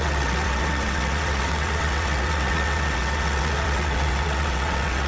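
Chance Sunliner parking-lot tram running along the road, its tractor engine giving a steady low drone with a faint steady whine above it, heard from aboard a passenger car.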